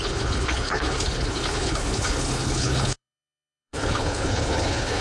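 Food frying in a nonstick pan over a gas flame: chopped tomatoes, then tofu pieces, in a steady sizzle, with a couple of light clicks about a second in. The sound cuts out completely for under a second just after three seconds in, then the frying resumes.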